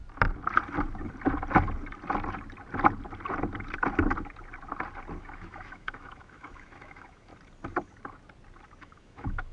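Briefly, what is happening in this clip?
Water splashing and slapping against a kayak's hull as it moves through the sea, in many short irregular hits.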